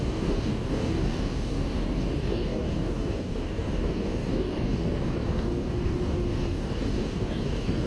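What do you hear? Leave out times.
Wind rushing over the microphone on a sport motorcycle riding at highway speed, the engine's steady note faintly underneath and rising briefly a couple of times.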